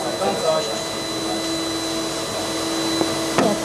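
Steady whir of laboratory equipment running, a fan-like rush with a low hum and a thin high whine held throughout.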